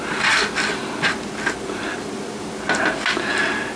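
Plastic spoon pressed into crisp broiled garlic toast to make a pocket: a few faint crunching scrapes, with one sharper click a little after three seconds in.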